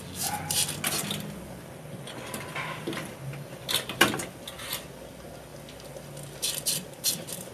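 Dry spaghetti strands clicking and rattling against each other and against the rim of a metal pot as they are pushed down into the water: scattered sharp ticks, one louder about three and a half seconds in.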